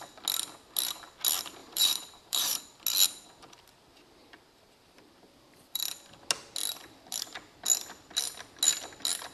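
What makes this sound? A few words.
ratchet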